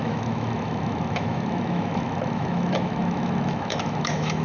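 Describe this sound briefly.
Scattered sharp clicks and small metal taps from a screwdriver and loosened parts as a laptop's heat-pipe heatsink and cooling fan are unscrewed from the motherboard.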